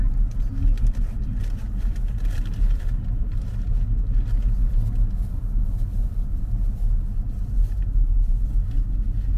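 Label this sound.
car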